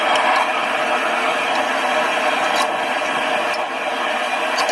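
Steady, loud rushing roar of a running forge, with a few faint ticks.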